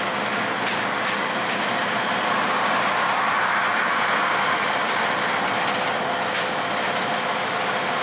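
Cabin noise of a MAN EcoCity gas-powered bus on the move: a steady ride and road hum with a faint constant whine, a few light rattles, and a gentle swell about two and a half to four and a half seconds in.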